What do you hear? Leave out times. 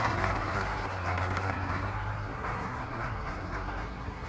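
Case IH 2290 tractor's turbocharged six-cylinder diesel engine idling steadily.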